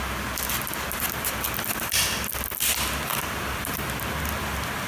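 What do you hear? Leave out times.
Clear plastic packaging of a modelling-clay tray being handled: scattered clicks and taps.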